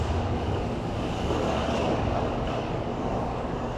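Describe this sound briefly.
Ice hockey play: a steady wash of skates scraping and carving on the ice.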